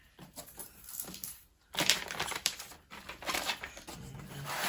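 Cardboard box being unpacked by hand: flaps and cardboard inserts scraping and the plastic cover sheet crinkling. The rustling is faint at first and grows busier about two seconds in.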